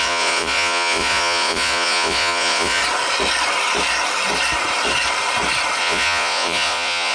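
De'Longhi Nespresso Lattissima Plus milk frother dispensing hot milk on its low-froth setting: a steady hiss with a low, regular pulsing about three times a second.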